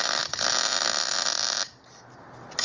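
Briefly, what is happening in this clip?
Electric arc welding.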